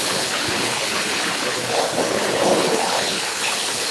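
Fire hose spraying a jet of water onto burned debris: a loud, steady hiss that starts suddenly just after the beginning.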